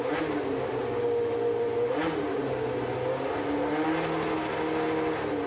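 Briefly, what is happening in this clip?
Williams FW08 Formula 1 car's Cosworth DFV V8 engine running, its throttle blipped up and down.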